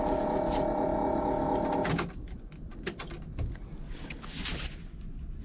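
A steady electrical hum from the motorhome with its ignition on stops at a click about two seconds in as the ignition key is turned off, after the engine tune has finished flashing. Faint handling rustles follow.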